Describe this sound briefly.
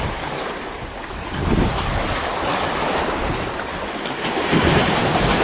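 Surf breaking on the shore.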